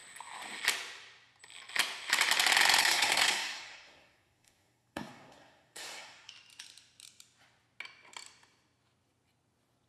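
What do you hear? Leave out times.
Cordless impact driver hammering in short bursts, running a small three-jaw bearing puller's screw to pull a Hyper9 electric motor's factory end bell and support bearing off the shaft.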